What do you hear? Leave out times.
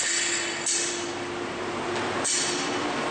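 Indistinct voices in a gym, with occasional metallic clinks.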